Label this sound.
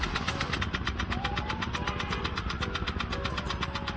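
sprinkler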